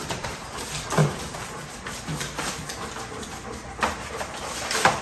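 American bully puppies moving about in wire crates lined with newspaper: scattered light scratches, clicks and paper rustles, with a couple of faint low puppy grunts.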